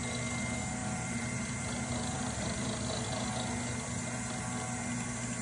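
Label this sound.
milling machine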